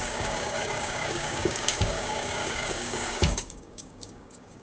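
KitchenAid stand mixer running, its flat beater working thick peanut butter cookie dough, then switched off about three and a half seconds in; a few faint clicks follow.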